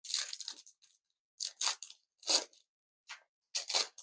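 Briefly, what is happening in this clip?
A foil Pokémon booster pack wrapper being crinkled and torn open by hand, in a run of short, irregular crackles and rips.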